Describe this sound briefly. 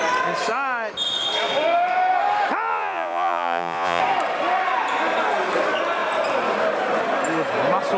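A basketball dribbling on a hardwood gym floor amid players' and spectators' voices echoing in the hall, with sharp squeaks from sneakers on the court.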